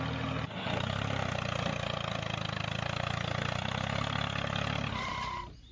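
Tractor engine running steadily, with a sudden break in the sound about half a second in; it fades out near the end.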